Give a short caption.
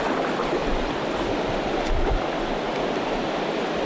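Mountain stream running over shallow rocky riffles: a steady rush of water, with a couple of brief low bumps.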